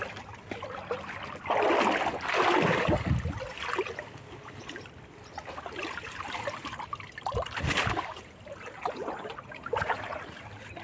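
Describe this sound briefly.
River water splashing and trickling as someone moves through the shallows.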